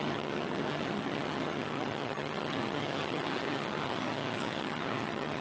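Choppy river water and wind, a steady rushing noise with no distinct events.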